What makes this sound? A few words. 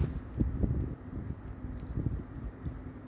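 handling noise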